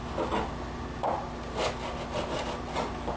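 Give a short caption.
Kitchen knife cutting raw chicken tenders into chunks, the blade knocking irregularly on a cutting board with soft scraping between strokes.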